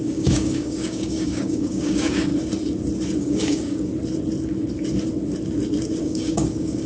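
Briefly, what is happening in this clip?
Cucumber kimchi being mixed by gloved hands in a stainless steel bowl: wet squishing and patter as the seasoned cucumber pieces are tossed and squeezed, with a few sharp knocks against the bowl.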